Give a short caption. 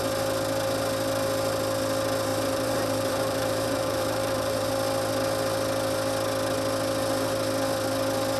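Case 580C backhoe engine idling, heard from inside the cab as a steady, unchanging hum.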